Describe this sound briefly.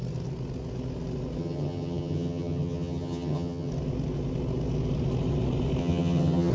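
Allis-Chalmers 712H garden tractor engine running steadily.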